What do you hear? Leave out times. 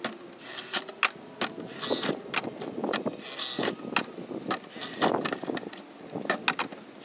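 Cordless drill with a half-inch bit running in several short bursts, boring drain holes through the side of a black plastic mixing tub, with sharp knocks and clicks of the plastic tubs being handled.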